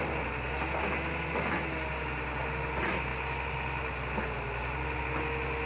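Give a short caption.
Excavator's diesel engine and hydraulics running steadily under load as the dredging bucket works.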